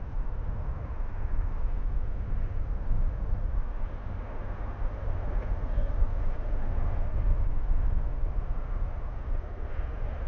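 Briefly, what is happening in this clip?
Single-engine Cessna F172N Skyhawk II's four-cylinder piston engine droning faintly overhead, under a heavy, rising and falling low rumble of wind buffeting the microphone.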